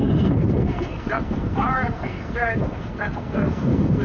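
Wind buffeting the microphone as a low rumble, loudest in the first second, over faint, broken speech from a distance, heavily boosted in volume.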